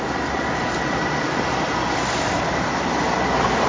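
Steady road traffic noise, a vehicle engine running under an even wash of sound.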